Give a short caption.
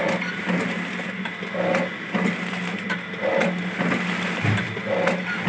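Automatic naswar packing machine running.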